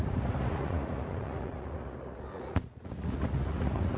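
Aerial firework shells bursting overhead, a continuous low rumble of bursts with one sharp bang about two and a half seconds in.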